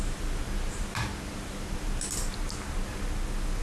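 A few computer mouse clicks: one about a second in, a quick cluster a little after two seconds, and one more just after, over a faint steady low hum.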